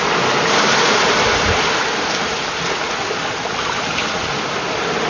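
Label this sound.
ocean waves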